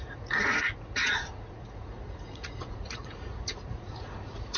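Two short wet slurps from a person eating a cooked fish head by hand, about half a second and a second in, followed by faint scattered clicks of chewing and utensils.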